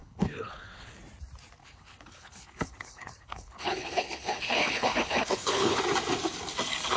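A few scattered clicks and scrapes, then, about halfway through, a garden hose's jet of water starts spraying loudly against the plastic pieces of a child's potty seat.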